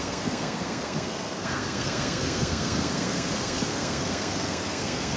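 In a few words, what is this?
ocean surf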